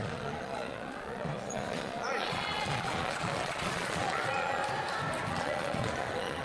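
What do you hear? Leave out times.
A basketball bouncing on a hardwood gym floor, with repeated short thuds, amid the chatter of players and spectators in a sports hall.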